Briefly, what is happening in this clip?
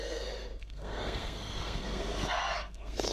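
A person blowing out two long, forceful breaths through pursed lips while eating.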